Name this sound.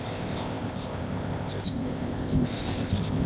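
house martin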